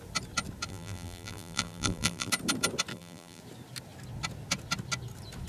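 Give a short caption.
Hand ratchet clicking in short quick runs while it backs out the Torx T25 screws holding a throttle position sensor to the throttle body.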